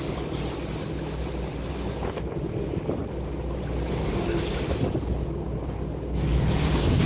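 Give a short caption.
Dive boat's engine running with a low, steady hum, mixed with wind on the microphone and waves splashing.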